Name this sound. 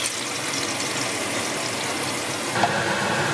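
water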